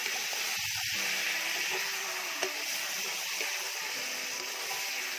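Magur catfish curry sizzling and frying in an iron kadai over a wood fire as a spatula stirs it, a steady hiss with a single sharp click just under two and a half seconds in.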